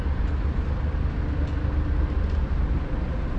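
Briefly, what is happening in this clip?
City street traffic: a steady rumble of passing cars.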